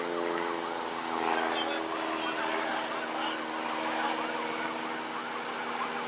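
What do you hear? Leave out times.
Light propeller aircraft's engine droning as it flies past.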